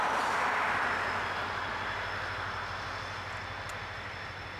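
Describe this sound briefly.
CSX freight train of tank cars rolling along behind two diesel locomotives.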